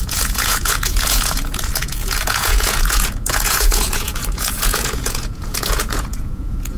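Foil wrapper of a Topps Pristine baseball card pack crinkling and tearing as it is pulled open by hand, with a brief pause about three seconds in; it dies down near the end.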